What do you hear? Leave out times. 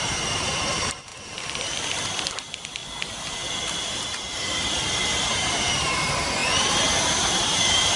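Small electric coaxial RC helicopter whining in flight, its motor pitch rising and falling.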